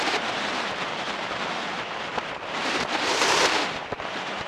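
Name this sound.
wind noise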